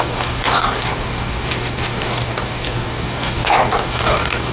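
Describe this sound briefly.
Clear vinyl zipper pouch being handled and zipped shut: the plastic crinkles and rustles.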